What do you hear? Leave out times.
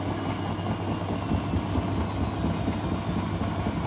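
Grundig front-loading washing machine running with its drum turning: a steady low hum with an even mechanical rumble.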